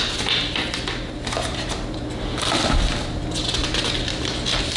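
Paper leaflets being handled and unfolded on a tabletop: crisp rustling and crinkling with many small clicks and taps, and a soft thump about three seconds in.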